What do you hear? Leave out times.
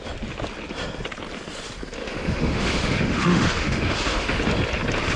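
Wind buffeting the microphone of a mountain bike rider's camera, with the bike clattering over a dirt trail.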